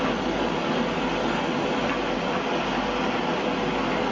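Steady rushing hiss of a gas torch flame heating lead body filler on a steel bumper as it is worked smooth with a wooden paddle. No distinct knocks or strokes stand out.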